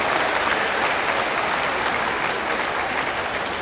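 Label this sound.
crowd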